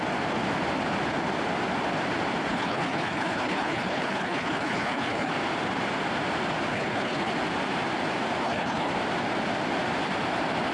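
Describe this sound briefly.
Ocean surf breaking on a beach: a steady, unbroken roar of waves.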